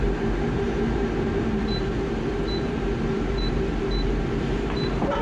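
Office multifunction copier: about five short high key beeps from its touchscreen as copy settings are pressed, over the machine's steady hum. Near the end a click and a burst of mechanical noise as the copier starts scanning the original.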